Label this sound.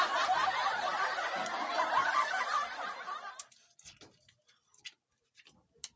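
running water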